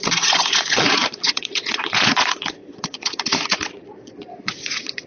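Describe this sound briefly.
Foil trading-card pack being torn open and crinkled by hand.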